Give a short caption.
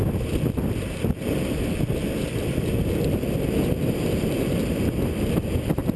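Steady low rumble of wind buffeting a GoPro's microphone on a bicycle coasting fast downhill.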